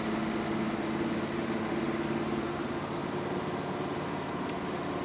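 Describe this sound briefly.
Small engine running steadily at a constant speed, a continuous drone with no change in pitch.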